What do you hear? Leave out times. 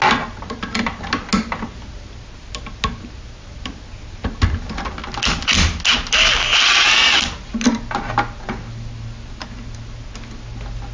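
Small scattered clicks and taps of a Phillips screwdriver and fingers working screws out of a mobility scooter's tiller, at the throttle potentiometer mount.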